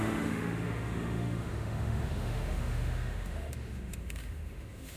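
A motor vehicle engine running close by, a steady low hum that fades over a few seconds, with street noise and a few light clicks about four seconds in.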